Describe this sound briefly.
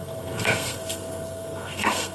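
Sharp taps and knocks on a wooden cutting board, about eight spread out, as peeled bananas are set down and a kitchen knife is handled.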